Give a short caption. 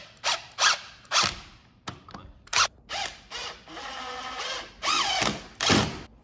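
Cordless drill/driver running in short trigger bursts.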